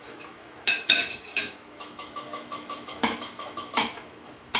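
Metal serving spoons and cutlery clinking against glass serving dishes and plates as food is dished out: about six sharp clinks, some ringing briefly.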